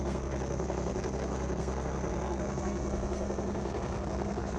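Ferry boat's engine running steadily under way, heard from on board as a loud, even drone.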